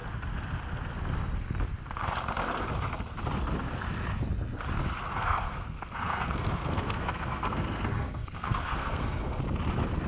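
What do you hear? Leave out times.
Wind buffeting the microphone on a fast mountain-bike descent, with a continuous low rumble of the bike over rough trail ground and scattered small knocks.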